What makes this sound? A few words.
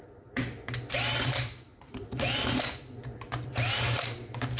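cordless drill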